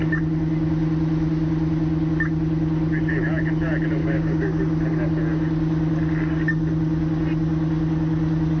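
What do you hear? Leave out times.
Diesel engines of parked fire apparatus running steadily, a constant low hum and rumble.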